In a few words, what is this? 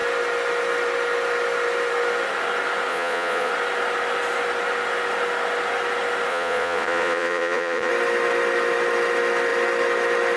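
lathe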